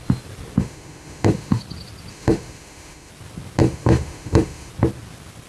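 About a dozen light, irregular knocks and taps, in a loose run early on and a closer cluster of five about three and a half seconds in.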